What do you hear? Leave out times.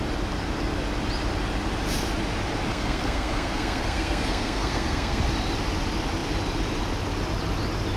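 Steady outdoor city background: a low rumble of distant road traffic.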